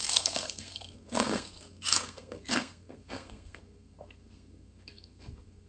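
A person biting into and chewing a crisp deep-fried battered bottle gourd fritter. A loud crunch comes at the first bite, then a few more crunching chews over the next three seconds that fade into soft chewing. The crunch is the sign that the fritter is fried crisp.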